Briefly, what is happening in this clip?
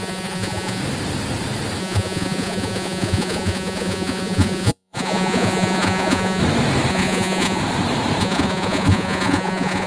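Steady hiss of fountain water jets splashing.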